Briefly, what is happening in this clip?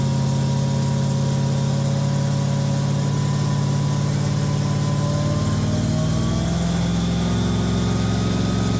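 Stock car V8 engine on a rolling road.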